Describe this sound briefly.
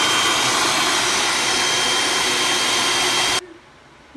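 Electric food processor running, pureeing jalapeño peppers with apple cider vinegar: the motor whine rises quickly as it spins up.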